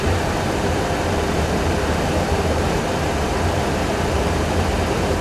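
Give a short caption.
Steady flight-deck noise of a Boeing 737 Classic full flight simulator: a constant rush of simulated engine and airflow sound over a low hum. No warning sounds or alarms; normal in-flight noise.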